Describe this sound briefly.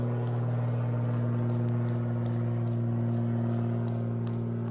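Propeller airplane passing overhead.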